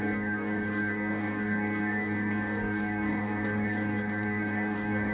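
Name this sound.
hot air station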